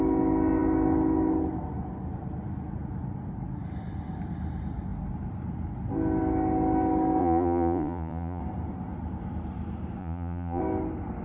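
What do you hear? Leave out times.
Locomotive air horn of an approaching train sounding the grade-crossing signal: two long blasts, a short one.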